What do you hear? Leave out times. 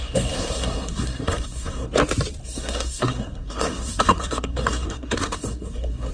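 Scattered clicks, taps and light scraping of steering-wheel parts and trim being handled and fitted together.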